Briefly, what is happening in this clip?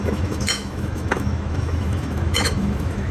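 Metal fork clinking and scraping against a ceramic bowl while stirring a minced pork mixture.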